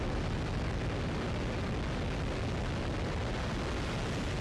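SLS rocket engine firing on a test stand: a loud, steady rush of exhaust noise that holds at one level throughout.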